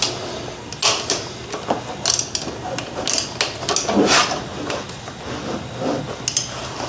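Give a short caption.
Scattered, irregular metallic clicks and clinks of a wrench and socket on the crankshaft pulley bolts, with soft rustling of hands and sleeve between them.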